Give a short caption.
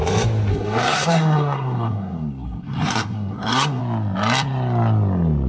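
Car with an aftermarket valvetronic (valved) exhaust being revved while parked.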